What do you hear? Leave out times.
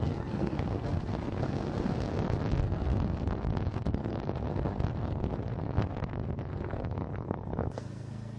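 Wind noise buffeting the microphone of a Yamaha YZF-R3 at speed, over its 321 cc parallel-twin engine.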